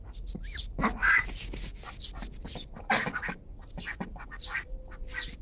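Domestic ducks quacking in short, rasping calls, with louder quacks about a second in and about three seconds in.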